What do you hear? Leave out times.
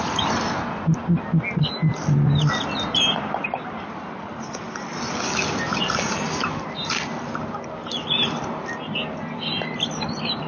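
Small birds chirping here and there at the lakeside.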